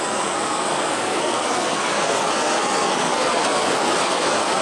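Rushing water of a fast river rapid: a steady, even rush that slowly grows louder.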